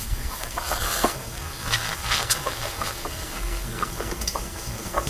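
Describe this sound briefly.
Hens clucking in short, scattered calls, with scratches and rustles in dry dirt as one hen pecks at another hen that is dust-bathing.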